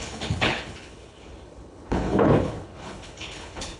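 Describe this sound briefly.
Plywood underlayment strips being pried up off a wooden subfloor with a pry bar.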